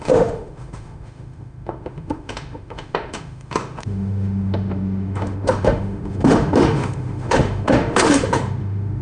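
Metal clinks and clanks of a Honda H22 Prelude transmission's gear set, both shafts with their gears and synchros, being wiggled and lifted up out of the case. The sharpest clanks come in a cluster near the end, and a low steady hum sets in about halfway.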